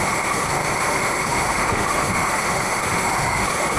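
KitchenAid Classic stand mixer's motor and gearbox running steadily, its dough hook kneading bread dough in the steel bowl, with a faint knock about two seconds in.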